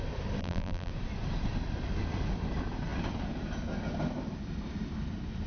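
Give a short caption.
CSX coal train's gondola cars rolling past, wheels clacking over the rail joints.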